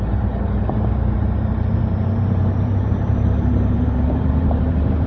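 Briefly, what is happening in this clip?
Truck engine and road noise heard inside the cab while driving at speed, a steady low drone.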